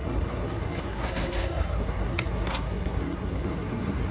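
Diesel van engine idling with a low, steady rumble. A few short rubbing clicks come about a second in and twice more near the middle.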